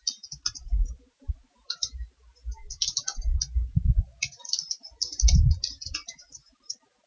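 Computer keyboard typing, quiet, in short bursts of keystrokes with pauses between them.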